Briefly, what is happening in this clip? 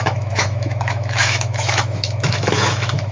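Trading cards and their packaging handled on a tabletop: scattered sharp clicks and taps.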